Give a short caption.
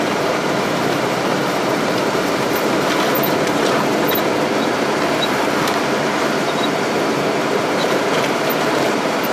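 Steady road and engine noise inside a moving car's cabin, with a few light clicks scattered through it.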